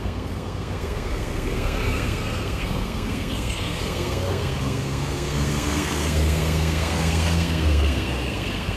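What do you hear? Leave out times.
Road traffic noise with a motor vehicle engine running, its pitch shifting as it speeds up and slows.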